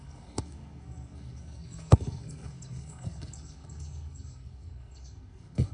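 A football struck three times with sharp kicks, the loudest about one and a half seconds in, against a steady low outdoor background.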